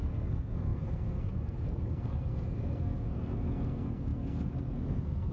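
A car driving on a rough road, heard from inside the cabin: a loud, steady low rumble of engine and tyres, with a faint engine hum rising out of it midway.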